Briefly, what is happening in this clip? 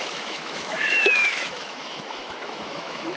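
Water splashing and sloshing as a hooked trout is brought into a landing net, over the steady rush of the river.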